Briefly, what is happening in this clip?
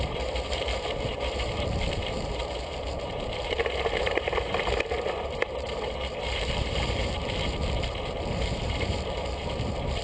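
Bicycle riding along a city street, heard through a handlebar-mounted camera: steady wind rush on the microphone with tyre and road rumble and small rattles.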